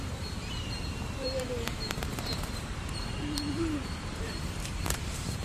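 Outdoor ambience with birds calling: a few short low gliding calls and a thin high note repeating on and off, over a low rumble on the microphone and a few light clicks.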